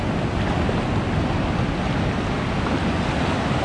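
Ocean surf breaking and washing around the legs of someone standing in the shallows: a steady, loud rush of water.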